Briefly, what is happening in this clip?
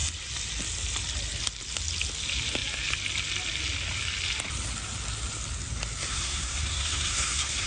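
Food frying in butter in a small rectangular pan over an open wood fire.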